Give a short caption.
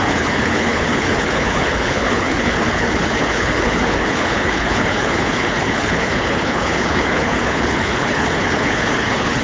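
Steady industrial noise of a factory hall: an even, unbroken rush with a faint low hum.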